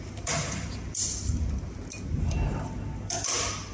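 A thick leather strap is drawn out from under a heavy-duty sewing machine's presser foot and handled: a few separate sharp scrapes and clicks, the loudest near the end, over a low steady hum.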